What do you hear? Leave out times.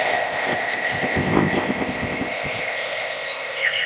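Airbus A320's IAE V2500 turbofan engines at low taxiing power as the jet rolls past: a steady high whine over a rumble.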